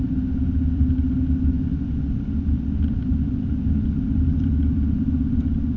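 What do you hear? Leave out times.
Car engine and tyre noise heard inside the cabin while driving.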